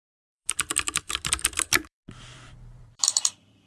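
Typing on a keyboard: a quick run of about a dozen keystrokes, a short pause with a faint hum, then a brief burst of four more keystrokes.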